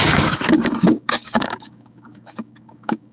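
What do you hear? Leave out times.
Handling noise from a camera being picked up and moved.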